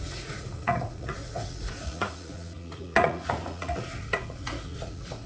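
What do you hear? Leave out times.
Beef pieces sizzling as they brown in a little oil in a stainless steel saucepan.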